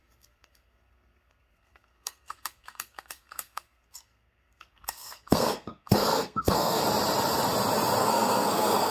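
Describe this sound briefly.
A run of clicks and knocks as a hand-held Bernzomatic gas torch on a yellow MAPP-type cylinder is readied.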